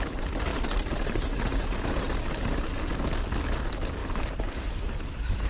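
Wind rumbling on a GoPro Hero 9's microphone as a YT Tues downhill mountain bike is ridden fast down a dirt trail, with tyre noise and scattered knocks and rattles from the bike over rough ground.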